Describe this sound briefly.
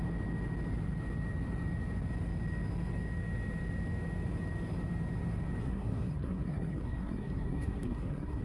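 Helicopter cabin noise in flight: a steady, loud drone of rotor and engine, with a thin high whine held throughout.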